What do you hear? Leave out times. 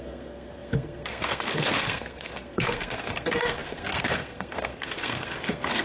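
A string of kitchen sounds as a smoothie is made: knocks and clatters on the counter, and ingredients tipped and poured into a blender jar.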